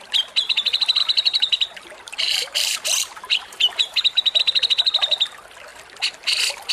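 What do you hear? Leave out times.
Cucak jenggot (grey-cheeked bulbul) calling harshly.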